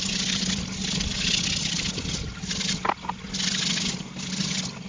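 Water running from a garden hose over a stone casting that is being scrubbed with a hand brush, with a steady low mechanical hum underneath. A short, sharp sound about three seconds in and a louder one near the end.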